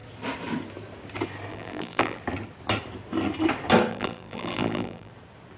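Irregular clicks, knocks and light metallic clatter of a steel pot being handled on a gas stove, for about five seconds before it stops.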